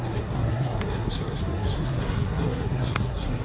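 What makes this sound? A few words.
street ambience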